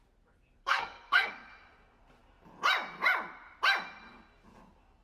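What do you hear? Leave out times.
Three-month-old shih tzu puppy barking in short, high-pitched yaps, in three quick bursts of two to four barks each.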